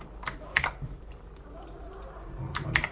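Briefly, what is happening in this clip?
Computer keyboard keystrokes: about eight separate clicks in two short groups.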